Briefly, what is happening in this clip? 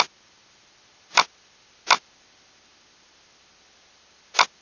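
Four sharp computer mouse clicks, irregularly spaced, with silence between them.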